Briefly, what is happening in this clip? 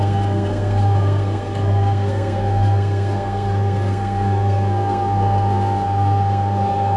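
Electric spiral dough mixer running, its motor a steady hum with a high whine as the hook kneads a large batch of bread dough.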